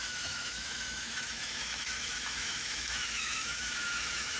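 Electric pepper grinder running, its small motor whining thinly over a steady grinding hiss as it grinds peppercorns.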